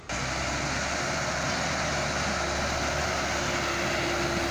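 Sonalika tractor's diesel engine running loud and steady as it pulls a trailer over rocky ground, with a low drone and a faint steady whine. The sound comes in abruptly just after the start.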